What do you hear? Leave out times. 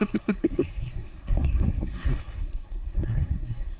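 Wind buffeting the camera microphone, a continuous low rumble.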